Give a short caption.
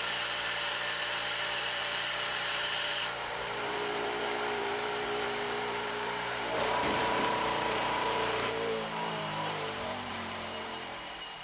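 Bench grinder running steadily while a tungsten electrode, spun in a drill, is held against the grinding wheel in several stretches, each bringing a high grinding whine.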